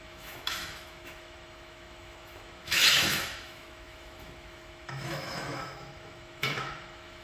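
A tall telescoping steel underhoist stand being set in place, its column slid up by hand: several separate metal rubbing scrapes, the loudest about three seconds in, over a faint steady hum.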